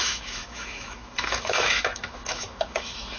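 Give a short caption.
Clicks, taps and knocks of plastic and metal as the opened HP 15-af laptop is handled, its screen lid raised and the chassis tilted.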